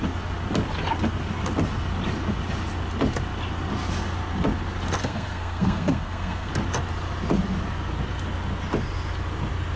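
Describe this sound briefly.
Hyundai Sonata NF's 2.0-litre D4EA four-cylinder turbodiesel idling steadily, heard from inside the cabin.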